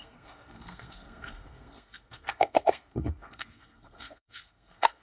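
Sharp metal clicks and light knocks from a piston ring compressor and engine parts being handled: a quick run of four or five clicks about two and a half seconds in, lighter ticks around it, and one sharp click near the end.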